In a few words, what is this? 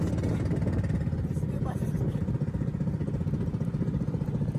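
boat engine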